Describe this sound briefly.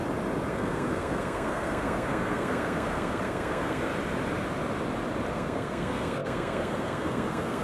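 Steady rush of small ocean waves breaking, with wind on the microphone.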